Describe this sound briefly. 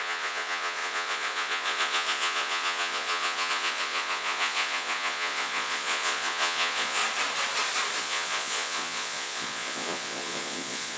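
Peppercorn A1 steam locomotive 60163 Tornado moving slowly with its cylinder drain cocks open: a loud steady hiss of escaping steam over rhythmic exhaust beats.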